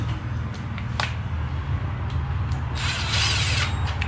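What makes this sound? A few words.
cordless drill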